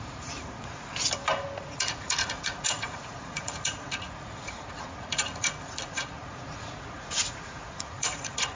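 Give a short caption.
Socket ratchet clicking in quick runs as the bolts of a vertical pump's shaft coupling are run in, with scattered metal clicks and taps from handling the bolts before that.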